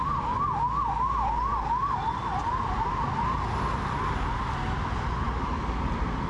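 An emergency vehicle's siren yelping in a fast rise-and-fall, about three sweeps a second, fading away a little past halfway. Under it is a steady rumble of traffic and wind.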